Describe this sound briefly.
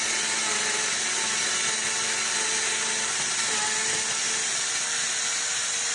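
Bosch GKS 12V-LI 12-volt cordless circular saw running steadily as it cuts along through a 12 mm OSB board, a dense high whine of blade and motor with a steady low hum.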